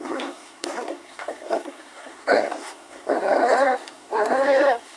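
Three-week-old miniature bull terrier puppies play-fighting, growling and whining in small voices: a run of short calls, then three longer ones of up to a second each in the second half.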